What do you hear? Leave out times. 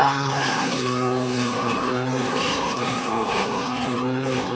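Engine brush cutter with a metal saw blade running steadily while cutting grass, its pitch wavering up and down with the throttle.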